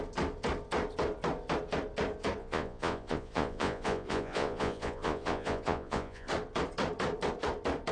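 Barbecued meat being chopped by hand, quick even chopping strokes at about five a second.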